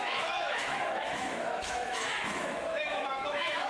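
Muay Thai pad work: kicks landing on Thai pads, with shouted voices. There are sharp impacts right at the start and about one and a half seconds in.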